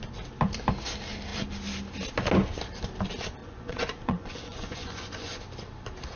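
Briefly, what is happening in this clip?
Hands handling a paper craft tag trimmed with fibres.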